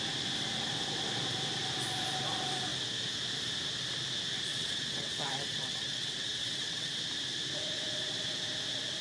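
Steady, unbroken high-pitched drone of an insect chorus, with a few faint short chirps and one brief call a little past the middle.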